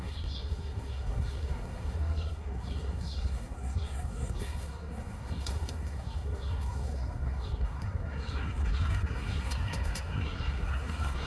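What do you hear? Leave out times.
Outdoor ambience.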